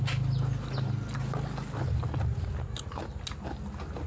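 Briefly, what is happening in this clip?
Close-up eating sounds: chewing and crunching a rujak of pineapple, guava and fried peanuts, with many short, irregular clicks of a fork against a plastic plate.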